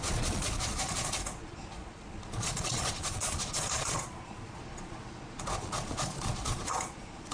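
Raw green mango being grated on a stainless steel hand grater over a steel plate: quick rasping strokes in three spells with short pauses between. One sharp knock near the end is the loudest moment.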